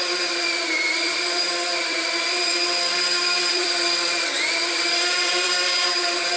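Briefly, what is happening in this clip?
Small quadcopter drone's electric motors and propellers whining in flight, the pitch gliding up and down several times as the throttle changes.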